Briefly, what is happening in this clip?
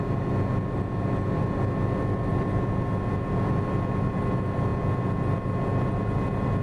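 Helicopter cabin noise in flight: a steady drone of engine and rotors with a high, steady whine over it.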